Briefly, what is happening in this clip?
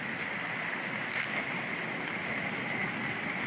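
Steady rain during a thunderstorm, with scattered drop ticks.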